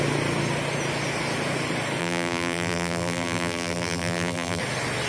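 Steady rushing hiss of a shallow river running over rocks, cutting in just after a brief silence, with a low steady hum underneath.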